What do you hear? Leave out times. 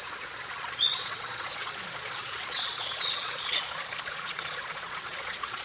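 Steady rush of running water, like a forest stream.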